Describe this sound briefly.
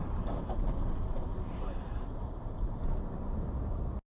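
Car driving noise: a loud, steady low rumble of engine and road, with a few faint clicks.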